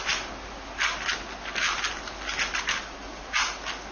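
Plastic QJ pillowed 3x3 puzzle cube being turned by hand: an irregular run of short clicks and clacks as its layers are twisted.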